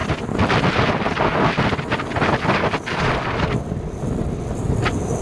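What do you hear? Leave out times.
Road noise from a vehicle moving at highway speed: a steady rumble of tyres and wind, with frequent crackles of wind buffeting the microphone.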